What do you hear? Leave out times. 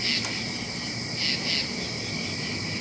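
Background insects singing.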